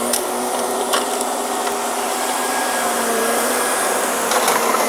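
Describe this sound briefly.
Steady mechanical whine whose pitch wavers and glides.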